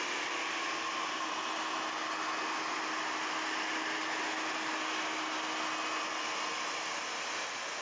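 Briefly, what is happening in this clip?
Handheld hair dryer running steadily: a continuous rush of blown air over a steady motor hum, the sound shifting and dipping slightly a couple of times as the dryer is moved.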